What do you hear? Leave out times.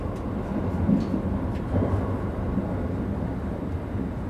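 Kintetsu 50000-series Shimakaze limited express running at speed, heard from inside its front car: a steady low rumble of wheels on track with a few faint clicks.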